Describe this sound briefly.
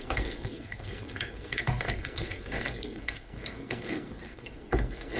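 Softened-butter marinade with chopped garlic, curry leaves, chilli powder and lime juice being stirred and mashed into a paste: faint, irregular soft scrapes and small clicks.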